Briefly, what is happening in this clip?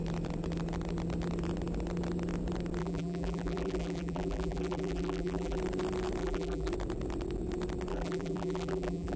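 Race car engine heard from inside the cabin, pulling hard on track.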